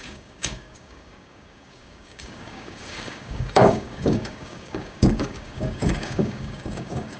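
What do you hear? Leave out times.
Kitchen knife cutting florets off a head of broccoli on a wooden cutting board: scattered crisp cuts and taps of the blade on the board, with a few short squeaks.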